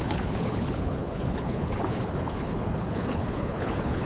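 Ocean surf washing around shallow water on the beach, with wind noise on the microphone: a steady rush, heaviest in the low end.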